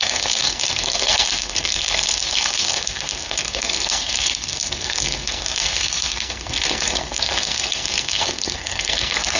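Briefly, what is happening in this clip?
Thick clay-and-Vaseline slime being kneaded, squeezed and stretched by hand: a steady run of sticky crackles and squishes.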